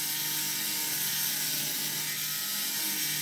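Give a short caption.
Corded electric angle grinder.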